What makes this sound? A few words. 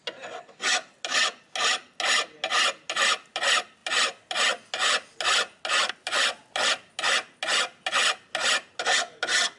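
file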